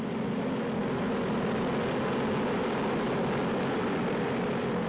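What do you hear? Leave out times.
Racing go-kart engine running hard at close range, with wind rush on the microphone.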